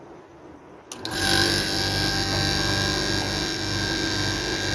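A sharp click about a second in, then a Mitsubishi Electric rotary air-conditioner compressor starts on its capacitor wiring and runs with a steady hum. It comes on and keeps running, a sign that the common, running and starting terminals are wired correctly and the compressor is good, building pressure.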